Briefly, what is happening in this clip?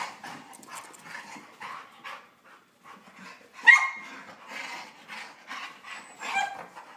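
Puppies wrestling in play.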